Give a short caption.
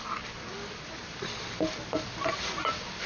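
A wooden spoon scrapes and lifts noodles out of a clay mortar onto a plate.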